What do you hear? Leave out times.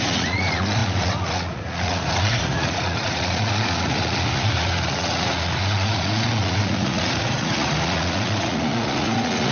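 Several demolition-derby pickup trucks' engines running loudly, repeatedly revving up and falling back in pitch.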